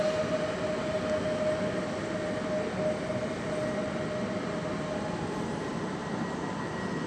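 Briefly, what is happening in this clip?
Pesa Elf electric multiple unit pulling out of the station and rolling away.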